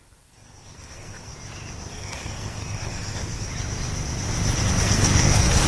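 Insects chirring steadily at a high pitch over a low rumble, fading in after about a second of silence and growing louder.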